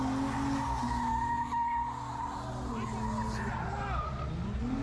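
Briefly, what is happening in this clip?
A car engine revving up and down over long stretches while its tires squeal in a street-takeover burnout, with crowd voices over it.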